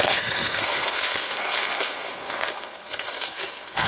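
Footsteps on dry, stony ground through brush, making irregular scuffs and clicks.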